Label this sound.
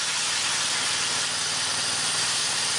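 engine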